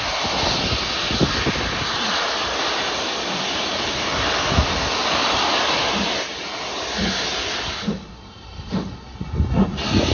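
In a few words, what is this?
steam locomotive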